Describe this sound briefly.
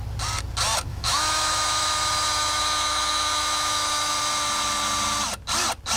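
Cordless drill driving a screw into a wooden deck top rail.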